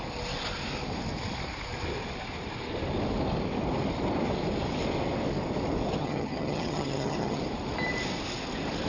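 Wind buffeting the microphone: a rough, low noise that swells and fades unevenly.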